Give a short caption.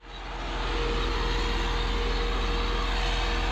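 Dynapac single-drum roller's diesel engine running steadily under load as it drives over the trench, compacting soil, with a heavy low rumble.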